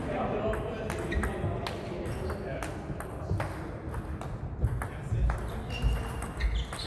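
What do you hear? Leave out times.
Table tennis ball being struck back and forth with rubber-covered paddles and bouncing on the table during a backhand drive rally: a quick, irregular run of sharp pings and clicks, with the hard echo of a large hall.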